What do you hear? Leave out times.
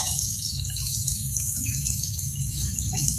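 Shrimps sizzling and crackling in hot oil in a frying pan.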